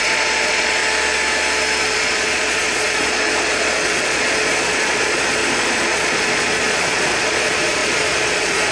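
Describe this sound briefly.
Shop vacuum switched on.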